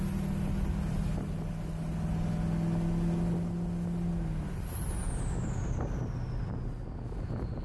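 Ford 6.0 Powerstroke V8 turbo diesel fitted with a KC 10-blade turbo, heard from inside the cab: a high, steady turbo whistle over the engine under load. A little under five seconds in, the engine note drops as the throttle is let off, and the whistle falls steadily in pitch as the turbo spools down.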